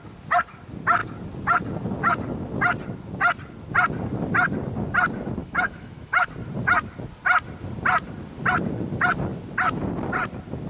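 Dog barking at a steady, even rhythm, a little under two barks a second, over a low rumble: the hold-and-bark at the blind in IPO protection work, where the dog guards the cornered helper by barking rather than biting.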